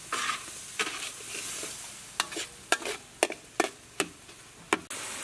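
Metal spatula scraping and clinking against a wok while stir-frying minced wonton filling, about a dozen sharp clinks over a steady sizzle. Water added to the hot wok hisses, and the sizzle grows louder about five seconds in.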